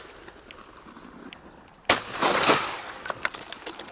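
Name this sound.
shotgun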